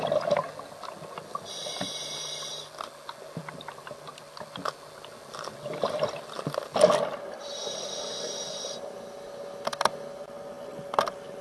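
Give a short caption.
Scuba diver breathing through a regulator underwater: a rush of exhaled bubbles.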